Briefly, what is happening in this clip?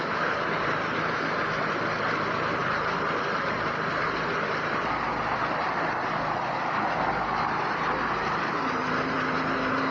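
Steady rush and splash of a jet of water from a water truck's fire hose plunging into a swimming pool as it fills, with a low, even engine drone underneath.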